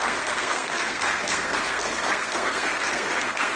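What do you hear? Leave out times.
Audience applauding, a dense, steady burst of clapping from a seated crowd.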